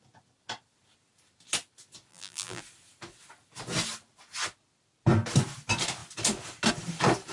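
Watercolor brush and painting tools being handled at the palette: a few light taps, soft rubbing, then a sharper knock about five seconds in followed by a run of scraping and clattering.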